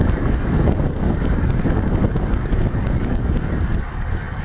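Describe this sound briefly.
Wind buffeting the camera's microphone: a loud, uneven low rumble.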